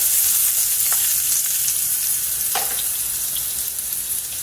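Diced potatoes sizzling steadily in hot oil in an aluminium kadai, with a few clicks of a wooden spatula stirring them against the pan.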